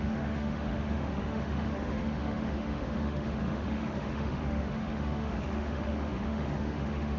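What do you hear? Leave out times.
MTR Kwun Tong line train at the platform behind the screen doors: a steady rumble with a constant low hum.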